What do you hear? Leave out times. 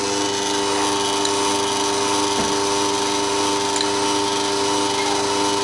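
Electric kitchen stand mixer running steadily at one speed, a constant motor hum with a fixed pitch, as it kneads bulgur with onion and garlic for çiğ köfte.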